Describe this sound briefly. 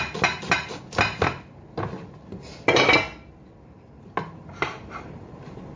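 Kitchen knife chopping a red onion on a cutting board.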